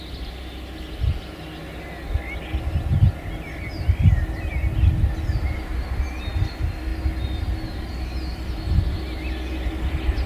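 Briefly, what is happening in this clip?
Birds chirping and singing on and off over a faint steady low hum, with irregular low rumbling thumps of wind on the microphone.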